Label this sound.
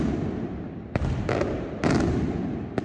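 fireworks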